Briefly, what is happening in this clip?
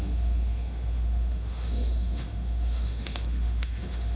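A steady low hum.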